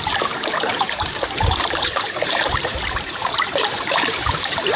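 Water and gravel sloshing in a plastic gold pan held in a shallow creek, a quiet wash of water with many small clicks of grit and pebbles. The pan is being swirled and dipped to wash the lighter gravel out over the rim so the gold settles to the bottom.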